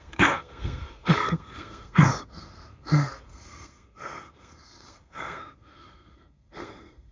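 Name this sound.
human breathing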